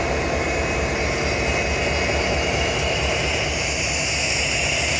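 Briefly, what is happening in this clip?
Freight train locomotives passing close under power, diesel engines running loud and steady.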